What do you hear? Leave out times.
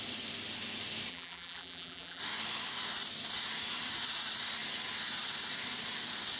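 Iwata airbrush spraying a light dusting of thinned paint.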